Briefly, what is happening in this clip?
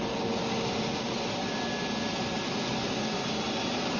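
Kentai KTC-150NF high-speed carbide-tipped circular saw cutting a 150 mm aluminium round bar: a loud, steady machining noise with a high whine that comes and goes, and a few short clicks along the way.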